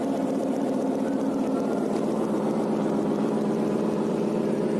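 A fishing trawler's diesel engine running steadily, a constant drone.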